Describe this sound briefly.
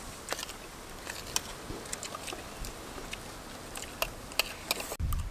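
People eating with metal spoons from china plates: scattered light clicks and clinks of spoons on the plates, with chewing.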